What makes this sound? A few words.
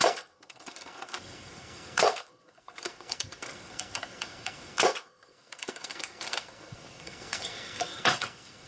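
dart blaster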